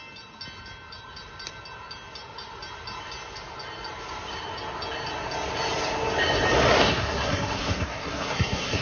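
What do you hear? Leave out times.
Amtrak Acela high-speed trainset passing at speed.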